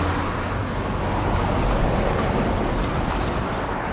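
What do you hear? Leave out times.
Highway traffic, cars and trucks passing by.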